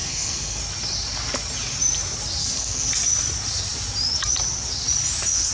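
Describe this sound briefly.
Forest ambience: a steady high-pitched insect buzz with short high chirps over it and a low rumble beneath, broken by a few soft clicks.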